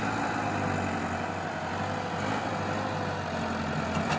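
Front-loader tractor's diesel engine running steadily while the loader bucket pushes into a pile of soil.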